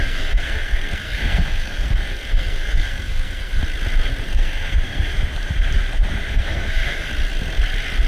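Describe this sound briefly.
Norco Bigfoot fat bike rolling over packed snow, heard from the handlebar: a steady crunch and rattle from the tyres and bike, with low wind rumble on the microphone.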